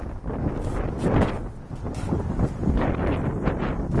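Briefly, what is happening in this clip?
Strong gusting wind buffeting the microphone.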